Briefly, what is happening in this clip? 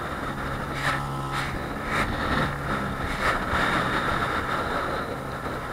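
Small outboard motor running steadily, pushing an inflatable boat through choppy water.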